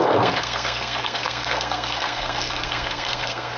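French fries deep-frying in hot oil in an electric deep fryer, a steady crackling sizzle. It surges louder in the first half-second and thins out about three seconds in.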